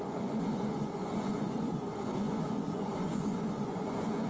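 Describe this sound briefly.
Intercity passenger train of Mark 3 coaches passing through a station at speed.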